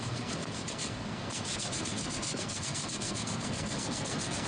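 Hand block-sanding of hardened body filler (Evercoat metal glaze) on a plastic door trim piece, with sandpaper wrapped on a wooden block: quick back-and-forth rasping strokes, several a second, with a brief pause about a second in. It is the filler being blocked down to shape.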